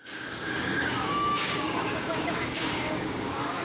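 Outdoor background ambience fading in at the start: a steady low rumble like a running engine or traffic, with faint indistinct voices and two brief high hisses a little over a second apart.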